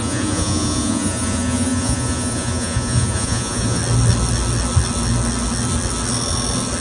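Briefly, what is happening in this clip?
Tattoo machine running steadily with a mechanical whirring buzz as the needle fills black ink into the skin.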